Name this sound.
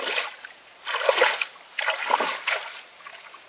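water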